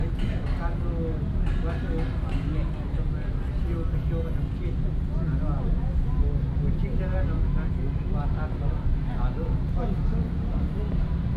in the park, Many old people, Use a variety of different languages in conversation
Zhudong Township, Hsinchu County, Taiwan, 17 January, 11:24